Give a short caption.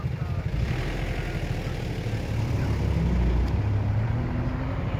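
Small motorcycle and scooter engines running and revving up several times, over the rumble of passing road traffic, with voices talking.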